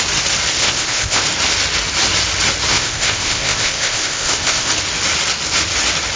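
Disposable plastic food-prep gloves crinkling and rustling while ground meat is pressed into a fried tofu pocket: faint irregular crackles, several a second, over a faint low hum.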